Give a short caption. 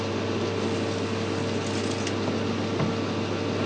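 Metal lathe running with a steady motor hum while a tool cuts a spinning metal part, the cutting noise coming and going in spells.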